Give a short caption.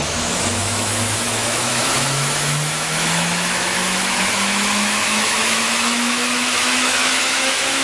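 Turbocharged Toyota 2ZZ-GE 1.8-litre four-cylinder engine running on a chassis dyno.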